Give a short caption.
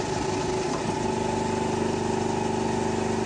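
Powered hydraulic press's pump motor running with a steady whine while the ram is driven down onto a bearing driver to press a tapered roller bearing into a steering hub.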